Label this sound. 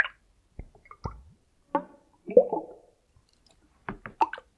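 squishing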